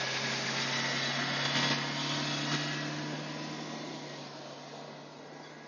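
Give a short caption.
Outboard motor of a Ranger Banshee Extreme boat coming up to speed: after a few knocks and clicks.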